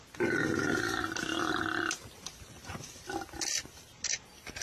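An animal's drawn-out cry, held at a steady pitch for about a second and a half, followed by a few short, sharp noises about two seconds later.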